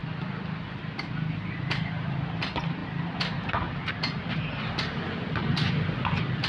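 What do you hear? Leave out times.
Basketball being dribbled on asphalt.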